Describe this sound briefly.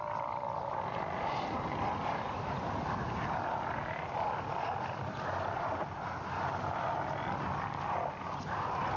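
Herd of African buffalo grunting and calling as it charges after lions, a dense unbroken din.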